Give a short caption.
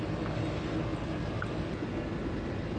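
A steady, loud mechanical drone with a low hum, like running machinery.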